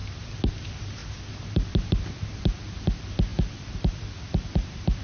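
Apple Pencil tip tapping on an iPad's glass screen while handwriting: about a dozen short, sharp clicks at irregular spacing.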